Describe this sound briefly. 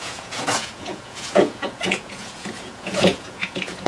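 Michelin motorcycle tire being pressed by hand onto an alloy wheel rim without tire irons: irregular rubbery scuffs and knocks of tire against rim.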